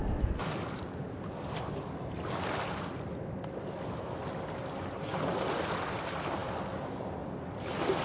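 Small river waves washing onto a gravel and rock shoreline, coming in four swells of wash a couple of seconds apart.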